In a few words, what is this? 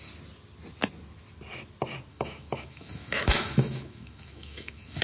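pencil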